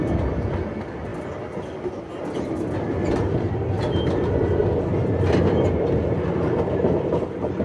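Brackenridge Park miniature train running on its track: a steady rumble with scattered short clicks from the wheels on the rails.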